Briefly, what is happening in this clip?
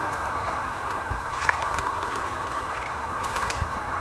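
Soft, steady hiss of rice and vegetables cooking in a pot on the stove.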